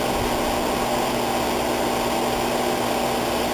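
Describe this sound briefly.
A steady hum with hiss, like a fan or appliance running.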